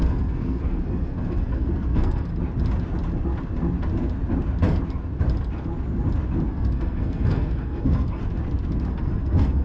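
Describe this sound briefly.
Vintage two-axle tram running along the track, heard from the driver's cab: a steady low rumble from the running gear with frequent sharp clicks and knocks as the wheels pass over rail joints.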